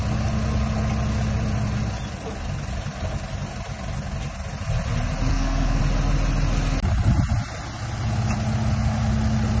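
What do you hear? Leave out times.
Diesel dump truck engine running steadily while its hydraulic hoist tips the loaded bed to dump dirt. The engine drops back a few times and picks up again.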